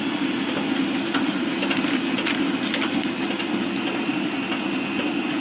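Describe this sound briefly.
FR-1000 continuous band sealer running: its motor and conveyor belts make a steady mechanical rattle with fine rapid ticking.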